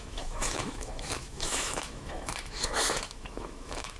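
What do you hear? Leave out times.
A person biting and chewing a pink ring-shaped treat close to the microphone, with many sharp crunches and crackles.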